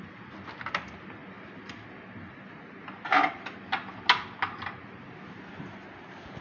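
A few short clicks and knocks over a faint steady background, a cluster of them in the middle, the loudest two about a second apart.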